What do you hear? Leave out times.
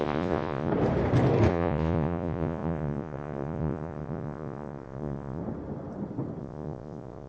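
Thunder from a lightning strike.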